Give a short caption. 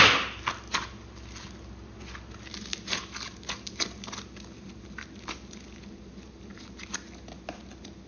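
Purple slime worked by hand: a run of small sticky clicks and pops.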